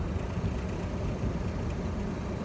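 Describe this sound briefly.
Car driving slowly, heard from inside the cabin: a steady low engine and road rumble with small swells in level.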